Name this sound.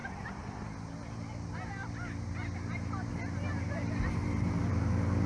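engine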